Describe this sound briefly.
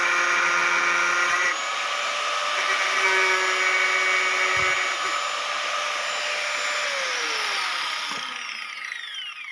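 Black & Decker 820 W angle grinder spinning up and running at speed with a steady high whine as its cutting disc cuts through a rusty steel rebar rod.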